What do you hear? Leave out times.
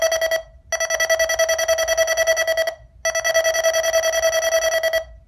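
Eton ZoneGuard wireless alert modules sounding their test alert.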